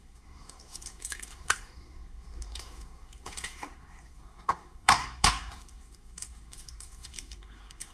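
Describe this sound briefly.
Eggs cracked one after another against the rim of a ceramic bowl: a series of separate sharp taps and shell cracks.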